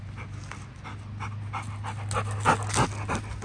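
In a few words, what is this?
dog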